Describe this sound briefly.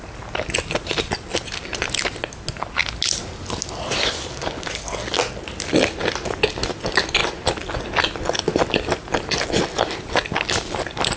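Close-miked chewing of soft bread with a crumbly soboro streusel topping. Mouth clicks and small crunches recur irregularly throughout.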